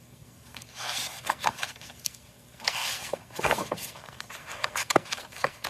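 Paper pages of a hardcover picture book being handled and turned by hand: rustling with a few sharp clicks, starting about a second in.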